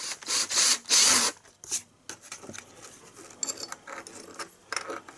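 A few loud hissing strokes near the start, then quiet scraping and clicking as a 1/4-18 pipe thread tap is turned by hand, cutting threads into a hole drilled in a plastic air intake.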